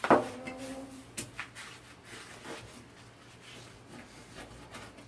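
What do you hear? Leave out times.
A blunt Chinese cleaver slicing pork belly on a plastic cutting board: soft, irregular knocks of the blade meeting the board.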